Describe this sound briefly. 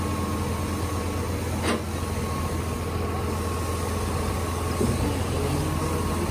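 A steady engine-like drone, like a heavy vehicle idling.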